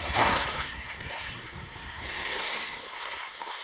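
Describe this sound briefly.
Small waves lapping on a pebble lakeshore.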